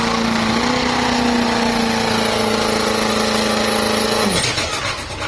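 Turbocharged Chevrolet Silverado diesel pickup under full throttle pulling a sled: a loud, steady engine note with a high turbo whistle. About four seconds in, the driver lets off and the engine note and whistle drop away sharply.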